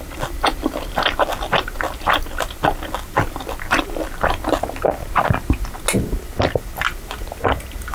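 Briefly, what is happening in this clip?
Close-miked eating: a person biting and chewing crisp-fried dessert food, with many small irregular crunches and wet chewing clicks.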